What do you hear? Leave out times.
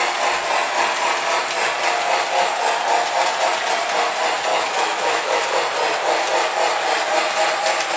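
O gauge LionChief Plus Mikado steam locomotive and freight train running on three-rail track with a steady rolling sound.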